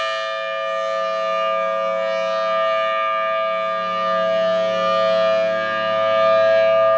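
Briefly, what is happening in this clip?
Federal Signal Thunderbolt 1000T outdoor warning siren sounding a steady tone at an unchanging pitch. Its horn rotates, so the sound swells and fades slowly.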